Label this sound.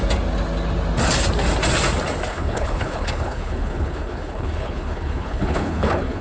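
garbage truck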